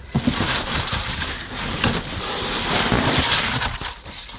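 Bubble wrap and polystyrene packing being pulled out and shifted in a cardboard box: continuous crinkling and rustling.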